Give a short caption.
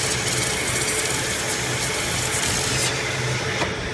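Household vacuum cleaner running with a steady hum, its nozzle worked over a laptop's fan vents to suck out dust.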